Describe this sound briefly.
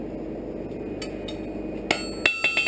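Hand hammer forging a hot iron bar on a steel anvil.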